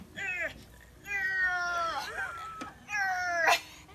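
A woman's strained, whining cries of effort as she struggles to lift a heavy lawn mower: three drawn-out vocal sounds that fall in pitch, the middle one the longest.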